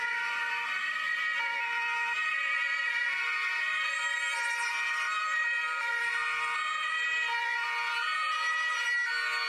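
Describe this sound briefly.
Several German two-tone emergency vehicle sirens (Martinshorn) sounding at once from passing ambulances and rescue vehicles, their alternating high and low notes overlapping out of step.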